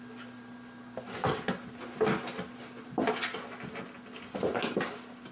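Two cats play-fighting in a cardboard box: a handful of sudden scuffles and bumps against the cardboard, about six in all, over a steady low hum.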